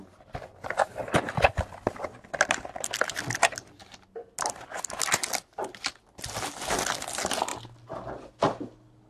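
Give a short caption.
Plastic trading-card pack wrappers and packaging crinkling and tearing as packs of Panini XR football cards are handled and ripped open, in irregular bursts with short pauses.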